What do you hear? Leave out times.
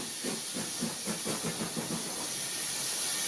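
Steam tank locomotive passing close on the adjacent track.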